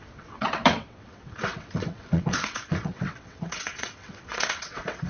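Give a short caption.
Hands handling and pulling at a parcel's plastic wrapping and tape, a run of irregular crinkles, rustles and crackles.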